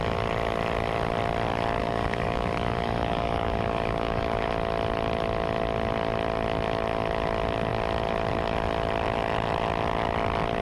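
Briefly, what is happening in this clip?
Honda GX160 single-cylinder engine on a minibike running at speed, its pitch held nearly steady.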